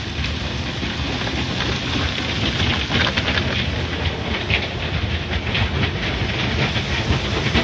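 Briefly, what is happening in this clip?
Automatic car wash heard from inside the car: cloth brushes and hanging cloth strips scrubbing and slapping over the body and glass amid rushing water spray, a steady loud wash with constant rapid clatter.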